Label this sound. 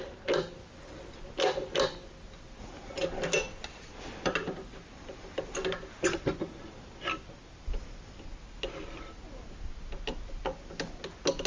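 hydraulic jack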